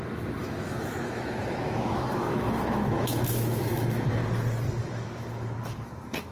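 A car driving past, its engine and tyre noise growing louder to a peak about halfway through, then fading away.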